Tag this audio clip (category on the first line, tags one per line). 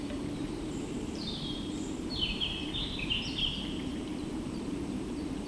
Soundscapes > Nature
Dendrophone
field-recording
artistic-intervention
raspberry-pi
modified-soundscape
alice-holt-forest
natural-soundscape
nature
sound-installation
weather-data
phenological-recording
data-to-sound
soundscape